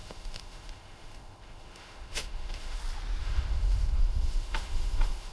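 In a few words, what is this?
wind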